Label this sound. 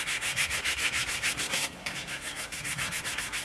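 hand sanding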